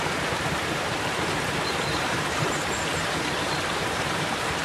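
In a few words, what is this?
stream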